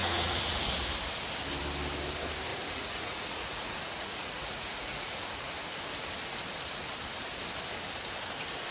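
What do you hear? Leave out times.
Heavy thunderstorm downpour of rain and hail falling onto a flooded, hail-covered street: a steady rushing hiss.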